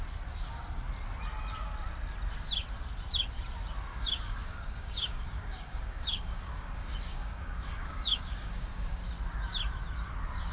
Tempelhofer Feld, Berlin, Deutschland - sanctuary, ambience
the little sanctuary with its now dense vegetation was an access point for fuel tanks before, signs still remind that smoking is not allowed with a range of 15m. ambience with sounds from the nearby swimming bath.
(Sony PCM D50, DPA4060)